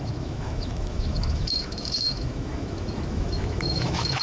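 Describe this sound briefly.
Tuxedo kitten growling low while it bites and tugs a feather wand toy, the toy's small bell jingling in short bursts as it is shaken.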